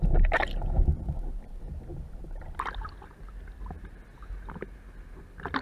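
Water splashing and sloshing around a diver and a pole-mounted camera as they break through the sea surface, loudest just after the start and again near the end as the camera dips back below the waterline.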